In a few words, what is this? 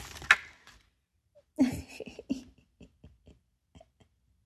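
plastic bag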